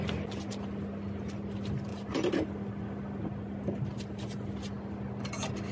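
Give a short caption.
Bicycle parts being handled: a few short metal clicks and knocks.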